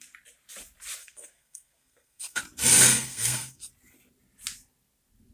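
Hands handling the metal chassis of an old power amplifier: a run of short rustles and clicks, with one longer, louder rustling noise about two and a half seconds in that lasts about a second.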